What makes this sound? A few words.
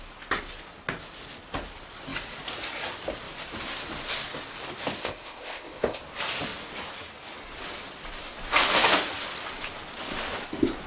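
footsteps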